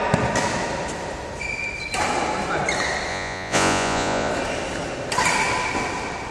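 Badminton rackets striking a shuttlecock in a rally: five sharp hits about a second and a half apart, each echoing through a large hall.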